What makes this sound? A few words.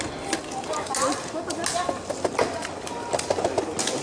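zip line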